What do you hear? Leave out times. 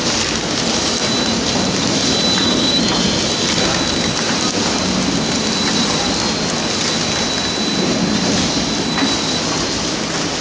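Flow-wrap packing machine running.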